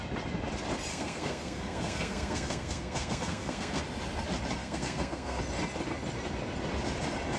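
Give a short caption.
Freight train rolling past, its wagon wheels clicking over the rail joints without a break.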